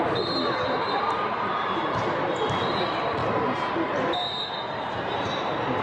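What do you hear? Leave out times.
Busy noise of a large hall with several volleyball matches under way: many overlapping voices and shouts from players and spectators, with thuds of volleyballs being hit and bouncing, and short high whistle-like tones now and then.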